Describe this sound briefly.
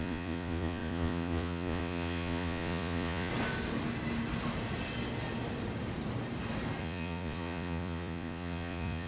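Double-stack intermodal well cars rolling past on jointed track.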